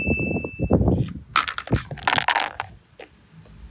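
Crunching and rustling noises, with a short bright ding sounding at the start for under a second.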